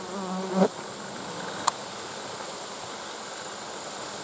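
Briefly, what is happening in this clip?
A flying insect buzzing close by, wavering in pitch.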